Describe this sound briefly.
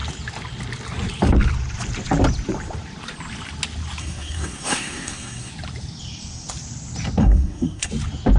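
Scattered hollow knocks and thumps on the hull of a metal jon boat, about seven of them.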